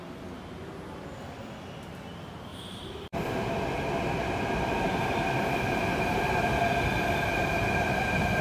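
Low background hum, then after a cut about three seconds in, a metro train running along the platform: a steady rumble of wheels on rail with a high, even whine over it.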